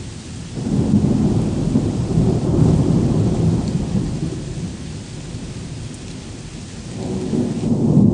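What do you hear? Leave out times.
Thunder rumbling in three long rolls.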